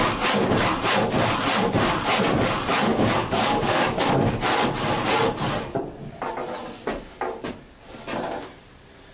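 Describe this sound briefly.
Disston D-8 eight-point crosscut handsaw cutting through a 4x6 timber beam in steady, even back-and-forth strokes.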